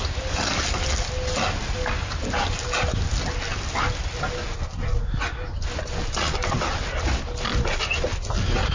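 Rottweiler puppy giving short barks and whimpers while snapping at water spraying from a garden hose, with the hiss of the spray.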